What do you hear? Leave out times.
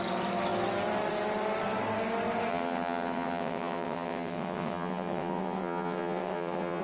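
A pack of Dirt Demons-class compact race cars running hard around a dirt oval, several engines heard at once, their pitches rising and falling as the cars accelerate and lift through the turns.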